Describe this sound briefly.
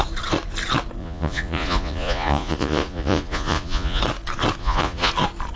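Clear, hard ice cubes being bitten and chewed close to the microphone: a rapid, unbroken run of sharp crunches and cracks.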